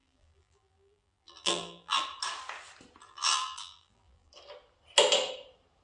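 Small metal motorcycle bar-end parts clinking and rattling together as they are handled, in a quick cluster starting about one and a half seconds in and once more, loudest, near the end.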